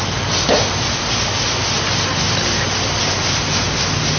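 Crickets trilling in a steady, high-pitched drone.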